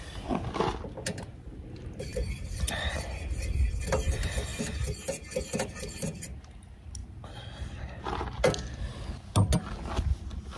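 Scattered light clicks and knocks of things being handled, with one sharp knock about nine and a half seconds in.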